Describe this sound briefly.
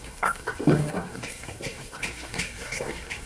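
Bricks knocking together in short sharp clacks as they are picked up and stacked.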